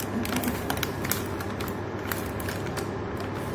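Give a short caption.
Silver anti-static foil bag being handled and opened by hand: an irregular run of crinkles and crackles.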